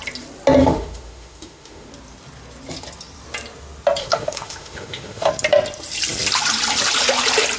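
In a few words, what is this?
pouring water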